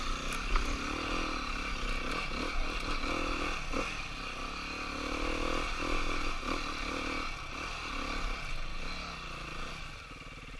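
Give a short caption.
Dirt bike engine revving up and down as it is ridden over rough trail, with clattering knocks from the bike and the terrain.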